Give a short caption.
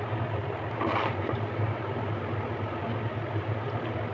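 A steady low mechanical hum, with a handful of sharp clicks and knocks as a silicone spatula strikes plastic containers while oil is stirred, two of them coming as quick doubles.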